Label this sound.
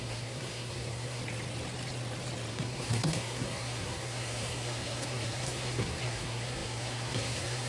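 scissors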